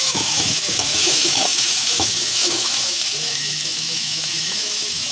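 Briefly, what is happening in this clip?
Seafood pieces sizzling in hot oil in a wok while a metal spatula stirs and scrapes through them.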